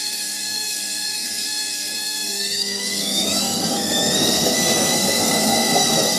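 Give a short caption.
Indesit front-loading washing machine running, its motor giving a steady whine.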